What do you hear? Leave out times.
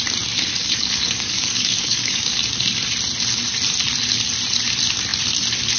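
Water running over and around a bathtub's chrome plughole strainer: a steady rush with bubbling.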